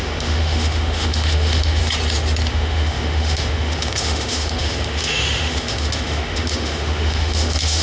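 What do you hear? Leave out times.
Small scissors snipping colored origami paper, with the paper rustling and creasing as it is handled: scattered crisp clicks and snips. A steady low hum runs underneath.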